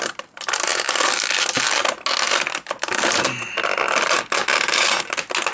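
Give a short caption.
Clear plastic blister packaging crinkling and crackling loudly as an action figure is pulled free of it.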